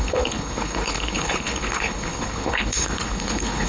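Close-miked chewing of a Georgian khinkali dumpling: irregular soft mouth clicks and smacks, with one sharper click about three seconds in.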